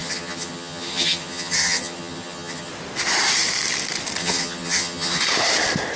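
A hand sweeping and scooping through a layer of hailstones on the ground, the ice pellets shifting against each other in several short bursts.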